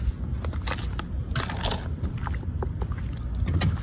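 Plastic bag of breading mix crinkling as it is poured into a plastic bowl, then hands squishing and mixing raw iguana meat in the coating, with scattered crackles and clicks over a steady low rumble.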